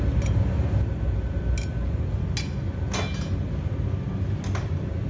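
Steady low rumble of glassblowing hot-shop equipment, with about six sharp metallic clinks of tools and blowpipes knocking, the loudest about halfway through.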